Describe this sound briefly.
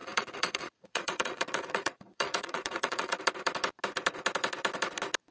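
A small hammer tapping rapidly on metal rivets set through an oak axe handle, peening their heads over, in quick runs with short pauses.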